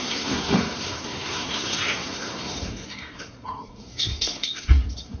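A kitchen tap running steadily for about three seconds, then shut off, followed by a couple of short knocks.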